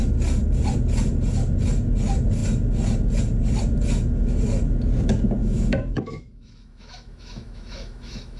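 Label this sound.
hacksaw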